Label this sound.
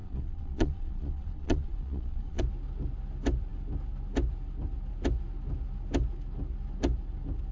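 windshield wipers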